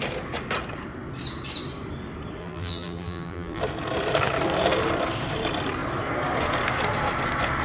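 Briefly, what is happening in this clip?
Gear mechanism and wheels of a vintage Ideal 'Robert the Robot' toy robot clattering and whirring as it is driven through its cable remote, with many small clicks and louder stretches as it moves and turns.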